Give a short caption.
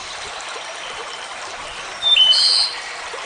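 Shallow stony river running: a steady rush of water over stones.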